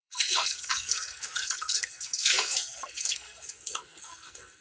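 Water running from a kitchen tap and splashing into a sink as dishes and a pot are washed, with a few light knocks of dishes; it starts suddenly about a third of a second in.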